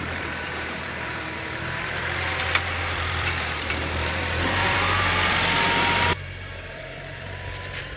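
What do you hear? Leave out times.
Hitachi ZW40 compact wheel loader's diesel engine running as it pushes snow, a steady low hum.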